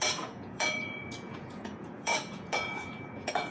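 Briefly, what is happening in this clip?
Cutlery clinking against a bowl of noodles: about ten sharp, irregular clinks, some ringing briefly.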